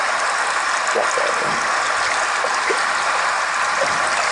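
Small, shallow creek trickling over rocks as a faint, steady rush of water, with a few faint short sounds over it.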